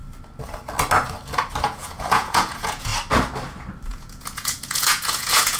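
Wrapper of a hockey card pack crinkling and tearing as it is handled and ripped open: a string of sharp crackles that grows denser near the end.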